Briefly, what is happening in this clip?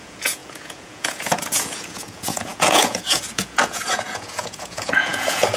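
Cardboard phone box being opened by hand: the inner tray sliding out of its sleeve and flaps being folded back, with rubbing and scraping of cardboard and a scatter of sharp taps.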